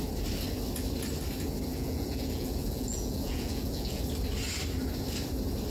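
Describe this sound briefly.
Steady low background hum, with a few faint light clicks and brief faint high chirps.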